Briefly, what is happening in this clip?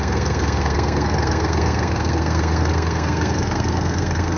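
A few faint knocks and clicks.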